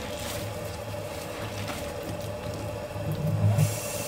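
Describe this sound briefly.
Tap water running into a stainless steel sink over soapy sponges, with wet squishing and crackling as gloved hands squeeze and rinse a gold glitter scouring sponge.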